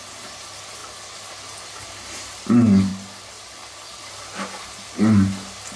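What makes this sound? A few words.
frying food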